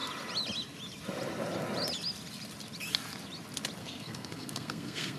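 Small birds chirping in the background while a small fire of dry leaves and sticks is blown on to catch, with a short breathy blow about half a second in and scattered light crackles and rustles of the dry wood and leaves.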